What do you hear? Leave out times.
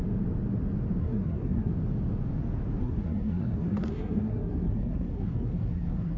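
Steady cabin noise of a jet airliner in flight: the engines and rushing air make an even, low drone with no change in pitch or level.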